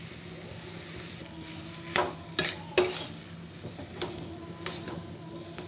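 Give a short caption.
Onion and potato filling sizzling in oil in a metal kadhai while a steel spatula stirs and scrapes it.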